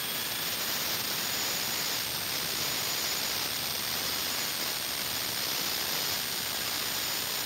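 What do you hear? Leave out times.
MAN marine diesel engine running loud and steady at about 1,800 to 1,900 rpm under load, with boost pressure building, and a steady high-pitched whine over the engine noise.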